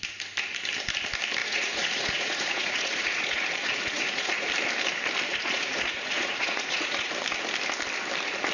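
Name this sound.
audience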